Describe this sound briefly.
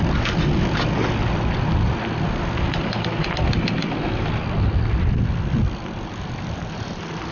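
Mountain bike riding a dirt trail: rumble of tyres and wind noise.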